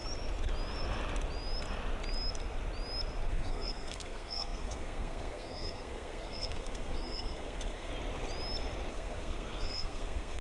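A bird calling over and over, a short high chirp that rises and drops back, about three every two seconds, then stops near the end. Under it, a steady low rumble of wind on the microphone.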